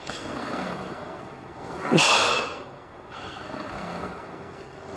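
A man breathing hard through leg press reps: a loud, forced exhale with a voiced sound falling in pitch about two seconds in, between softer, noisy breaths.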